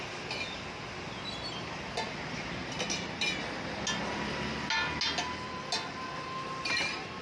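Steel utensils clinking at a street-food cart: a series of sharp metallic clinks that ring briefly, coming at irregular moments, the loudest about halfway through.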